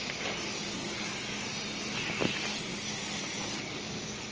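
Pressure washer spraying water onto a car's wheel and tyre: a steady hiss with a faint steady low hum under it. A short knock comes about halfway through.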